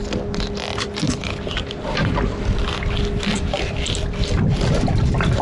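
Water sloshing against a drifting boat's hull, with scattered knocks and clicks from a fillet knife cutting a bait fish on a plastic bait board. A faint steady hum runs underneath.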